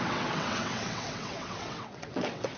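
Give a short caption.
Steady city street traffic noise, a wash of passing cars.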